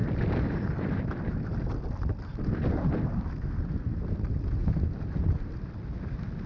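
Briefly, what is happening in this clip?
Wind rumbling on the microphone of a mountain bike ride over a rough dirt trail, with a steady crunch of tyres and scattered knocks and rattles from the bike.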